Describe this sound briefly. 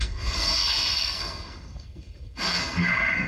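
A man's deep breathing: two long breaths.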